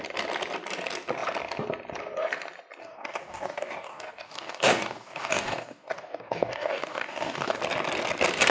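Clear plastic bag crinkling and rustling as a bagged video cable is handled and pulled out of it inside a cardboard box, with two sharper cracks about four and a half seconds in and near the end.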